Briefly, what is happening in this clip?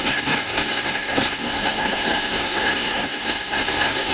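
Wooden BBQ stick sharpening machine running steadily: a motor hum under the whir of the cutter grinding points onto the sticks.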